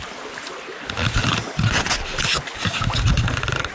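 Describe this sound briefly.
Shallow stream running over stones.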